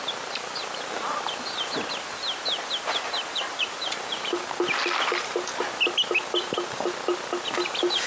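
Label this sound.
birds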